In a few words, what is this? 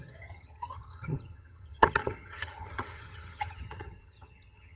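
pouring water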